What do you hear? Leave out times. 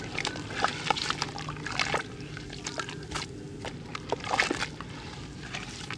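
Dry, crumbly clumps being crushed by hand and dropped into a bucket of water: irregular crunching and crackling mixed with splashing, sloshing and powder pouring into the water.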